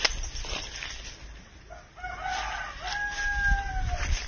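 A rooster crowing once, faint, about two seconds in: a short opening phrase, then a long held note that drops away at the end.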